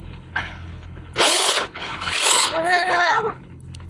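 A radio-controlled toy truck's electric motor whirring, with a child's high squeal about one and a half seconds in and more excited high-pitched vocal sounds near the end.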